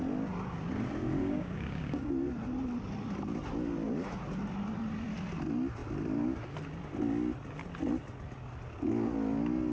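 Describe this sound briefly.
Racing engine running hard, revving up and easing off over and over.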